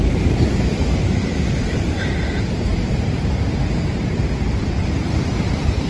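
Wind buffeting the microphone: a steady, fluttering low rumble, with a faint brief high-pitched sound a little over one and a half seconds in.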